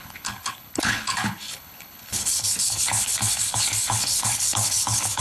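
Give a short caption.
Hand sanding a small sheet-metal toy train part.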